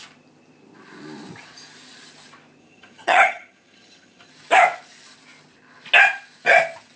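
Pit bull puppy barking: four short, sharp barks spread over the second half, the last two in quick succession.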